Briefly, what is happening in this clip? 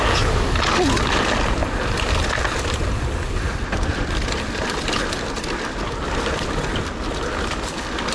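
Steady wind noise buffeting an action camera's microphone, a low rumble, while riding a mountain bike.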